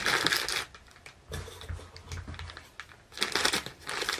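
Clear plastic bag crinkling in the hands in two bouts, with a quieter stretch between them, as the bag is handled and then cut open with scissors near the end.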